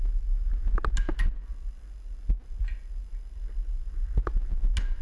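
Click-type torque wrench being pulled on the front hub bolt toward 175 foot-pounds: sharp metal clicks in two clusters, about half a second in and near the end, over a heavy low rumble.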